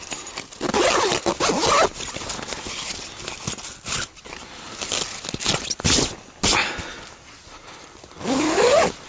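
Zipper on a camouflage tent's door being pulled shut in several short runs, with the fabric rustling; the last, longer pull near the end rises in pitch.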